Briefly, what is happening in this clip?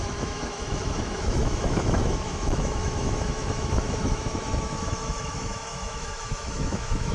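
Homemade electric motorbike driven by a 72-volt wound-field car alternator used as its motor, whining steadily while riding.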